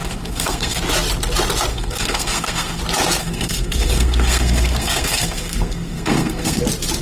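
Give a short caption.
Irregular light clicks and taps.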